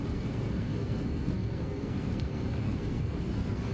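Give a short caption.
Cabin noise inside an Airbus A330-300 airliner taxiing: a steady low rumble of the engines at taxi power and the aircraft rolling along the taxiway, unchanging throughout.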